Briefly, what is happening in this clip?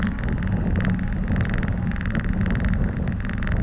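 Bicycle rolling along a paved path: steady wind and tyre noise with frequent small rattles and knocks, and road traffic passing alongside.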